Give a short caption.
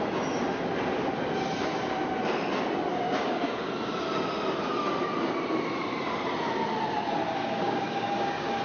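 New York City subway trains in a station: the steady rumble and rattle of an R160 E train pulling into the platform.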